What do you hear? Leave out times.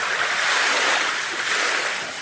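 Sea waves washing in and drawing back in slow swells.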